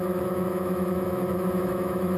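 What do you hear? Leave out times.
Multirotor drone's motors and propellers humming steadily, shifting slightly in pitch.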